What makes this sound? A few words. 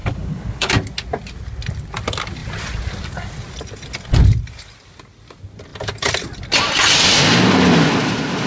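car door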